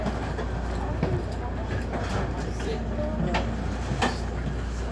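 Inside a moving commuter train car: the steady low rumble of the train running, with scattered light clicks and knocks and faint voices in the background.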